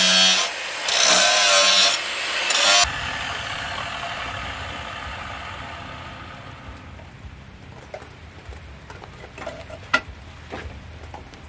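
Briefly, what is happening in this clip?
Maktec angle grinder with a cutting disc cutting a disc-plough steel knife blank in short repeated passes.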